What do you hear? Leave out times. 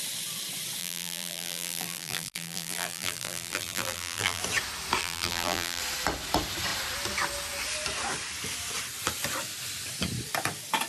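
Chicken gravy masala frying in a pan and being stirred: a steady sizzle with scrapes and knocks of the stirring utensil against the pan.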